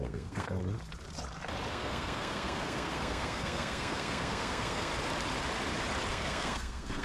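A shallow, rocky stream running: a steady rush of water that comes in suddenly about one and a half seconds in and stops just as suddenly about a second before the end.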